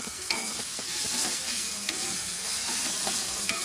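Ground spice paste sizzling as it is stir-fried in a wok until fragrant, with a metal spatula scraping and clinking against the pan a few times.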